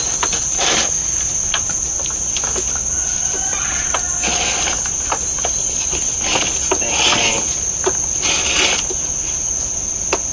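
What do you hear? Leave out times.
Steady high-pitched drone of insects in summer vegetation.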